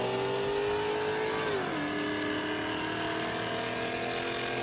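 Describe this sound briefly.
Two V8 cars, a Ford Mustang GT 5.0 and a Mercedes E55 AMG, racing at full throttle: the engine note climbs steadily in pitch through each gear and drops sharply at each upshift.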